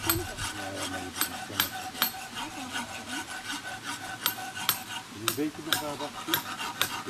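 A steel rasp filing a white stone sculpture, in repeated scraping strokes about two a second.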